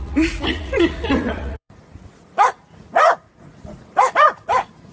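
Dogs barking: five short, sharp barks over about two seconds, the second one a little longer. Before them, over a steady low hum, come a few quick higher cries.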